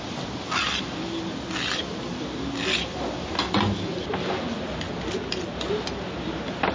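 Fish-cake paste being scraped and worked with a hand tool, in short scraping strokes about once a second, then a sharp knock about three and a half seconds in and another near the end.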